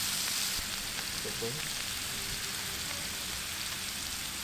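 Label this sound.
sizzling steak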